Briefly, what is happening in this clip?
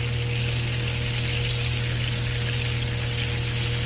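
Prawns frying in hot oil in a nonstick pan, sizzling steadily, with a few light taps of the spatula as they are turned.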